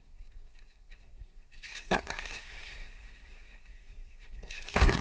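Two children jumping off a dock into river water: a sharp splash about two seconds in, water sloshing and fizzing after it, and a second, louder splash near the end as the other child jumps in.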